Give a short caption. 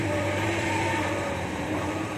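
Hydraulic excavator's diesel engine running under load as it digs and swings, its note rising and falling with the hydraulic work.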